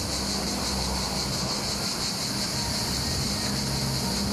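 Crickets chirping in a dense, never-ending high-pitched chorus with a fast even pulse, over a low steady motor hum.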